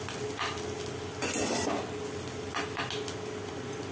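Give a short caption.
Steel spatula scraping cooked bottle gourd peel stir-fry across a metal kadai and knocking it into a steel bowl, in several bursts of scrapes and clinks.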